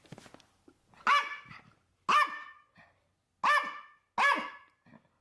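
Small dog barking: five sharp, high-pitched barks about a second apart, after a moment of faint scuffling.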